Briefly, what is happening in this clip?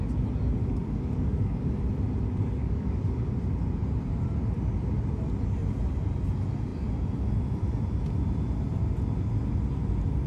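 Steady low-pitched cabin noise aboard a Boeing 737 MAX 8-200 on approach, heard from a window seat beside the wing. It is the sound of its CFM LEAP-1B turbofan engines and the air rushing past the fuselage.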